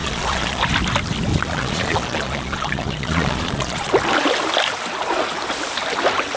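Splashing and sloshing of someone wading through knee-deep shallow seawater, in irregular bursts, over a low rumble of wind on the microphone that eases off about halfway through.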